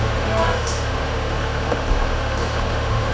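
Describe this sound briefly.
Sailing yacht's inboard diesel engine running steadily at low revs, a constant low drone. It is held to low revs because of an engine problem, limping the boat along on partial power.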